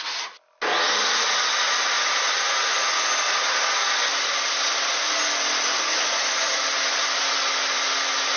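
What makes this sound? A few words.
table saw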